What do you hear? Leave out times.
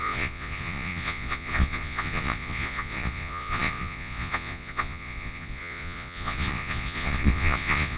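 Full-suspension mountain bike (Giant Trance 1) riding fast over a bumpy leaf-covered dirt and gravel trail.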